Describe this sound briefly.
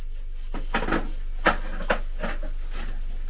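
Tableware and food being handled at a kitchen table: a quiet stretch.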